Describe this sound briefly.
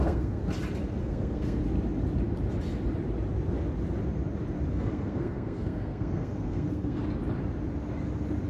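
TTC Bombardier Flexity Outlook streetcar passing close by, with a steady hum and a high whine.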